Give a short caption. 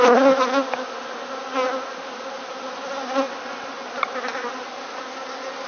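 Honeybees buzzing around an opened hive as their combs are lifted out.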